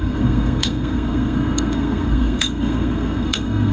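Fingernail clicking against the pull tab of an unopened aluminium soda can, a few sharp ticks about a second apart, over a steady low hum.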